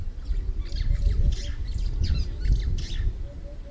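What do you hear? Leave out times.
Wild birds calling.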